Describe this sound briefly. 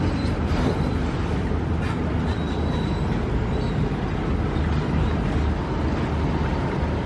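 A river passenger boat's engine running with a steady low rumble, under a wash of even noise.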